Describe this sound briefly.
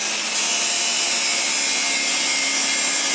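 Table saw fitted with an abrasive metal-cutting disc, grinding steadily through metal stock.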